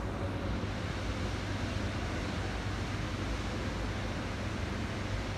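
Airliner cabin noise as the aircraft moves slowly on the ground: a steady, even rush with a low hum underneath.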